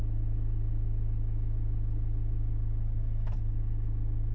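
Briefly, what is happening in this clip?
John Deere tractor's diesel engine running, heard from inside the cab, its low note shifting up and down a few times as the tractor is driven.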